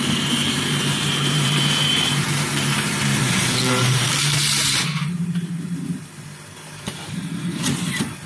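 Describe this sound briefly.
Automatic screw-fastening machine running: a steady low hum with the electric screwdriver's thin whine as it spins screws in, and two loud bursts of hissing air from the pneumatic valves and cylinders.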